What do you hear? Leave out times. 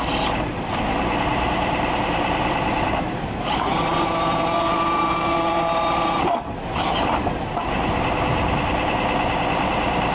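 Forklift engine running.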